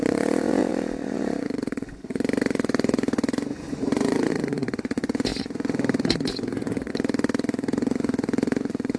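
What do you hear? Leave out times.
Dirt bike engine running, its revs rising and falling again and again as the throttle is worked, with rattling and clatter from the bike over the rough trail.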